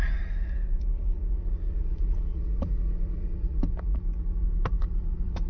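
A steady low rumble inside a car, with a few sharp clicks and taps as a flashlight is picked up and handled.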